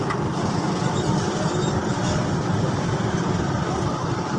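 Steady machinery drone, like an engine running, holding even with no strokes or changes.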